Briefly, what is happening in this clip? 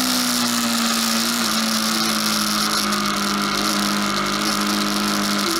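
Aprilia RSV4's V4 engine at high revs, heard from onboard the bike with wind rush over the microphone.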